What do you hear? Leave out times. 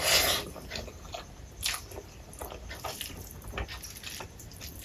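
Eating sounds: fingers mixing rice and curry on a plate, and chewing of mouthfuls.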